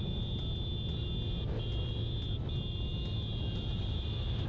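Motorcycle running at road speed with engine and wind rumble, while a high-pitched vehicle horn sounds three times: a long blast, a short one, then a longer one.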